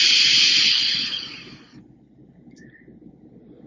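A long draw on a vape: air hissing through the Sense Blazer Mini tank's airflow as the coil fires, fading out about one and a half seconds in.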